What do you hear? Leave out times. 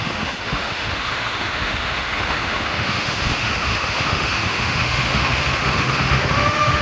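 Motorboat running at speed: a steady engine drone beneath the continuous rush of water off the hull and wake.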